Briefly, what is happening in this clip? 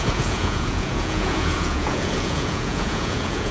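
Translink diesel multiple unit passing close by: a loud, steady rumble of its carriages and wheels running over the rails.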